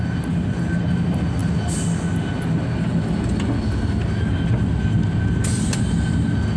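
TGV Inouï double-deck high-speed train running at speed, heard inside the carriage: a steady low rumble with a faint constant high whine. About five and a half seconds in there is a short sharp sound as the button of the glass sliding door into the bar car is pressed.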